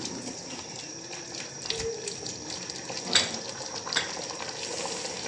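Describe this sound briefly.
Rice and peas boiling in water in a metal pot: a steady soft bubbling.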